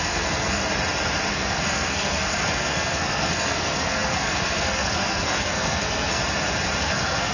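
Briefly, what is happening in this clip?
Diesel-electric freight locomotives idling with a steady low hum.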